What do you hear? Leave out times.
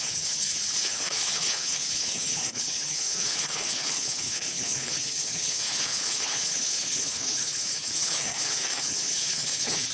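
High-speed twin-spindle CNC plate drilling machine running, its spindles drilling holes in a metal plate under coolant spray: a steady high whine and hiss with a faint uneven pulsing.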